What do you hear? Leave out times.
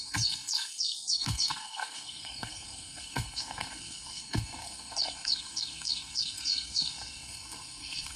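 A hand hoe chopping into dry, burnt hillside soil in scattered single strikes.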